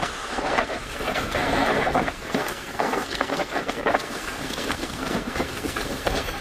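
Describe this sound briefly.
Mountain bike rolling down a rocky dirt trail: tyres crunching over loose dirt and stones, with frequent rattles and knocks from the bike over the bumps. Wind rumbles on the microphone underneath.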